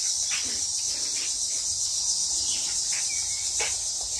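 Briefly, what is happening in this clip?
Steady high-pitched drone of an insect chorus, with a few faint clicks.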